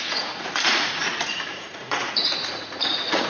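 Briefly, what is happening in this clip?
Ball hockey play: irregular sharp knocks of sticks and the ball, several in quick succession, with short high squeaks in between.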